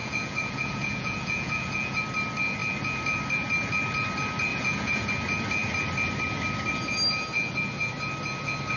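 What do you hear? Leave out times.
Two GE U20C diesel-electric locomotives moving slowly with a heavy train: V12 diesel engines running under load with a steady high whine over them.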